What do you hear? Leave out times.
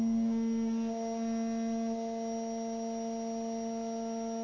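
A few light knocks and clicks.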